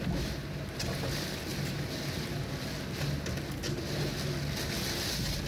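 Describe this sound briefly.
Tropical-storm wind and heavy rain, heard through a window: a steady rushing with a low rumble and a few sharp taps.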